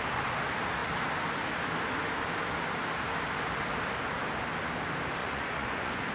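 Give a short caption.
Steady outdoor street noise with distant traffic, an even rush that holds at one level throughout.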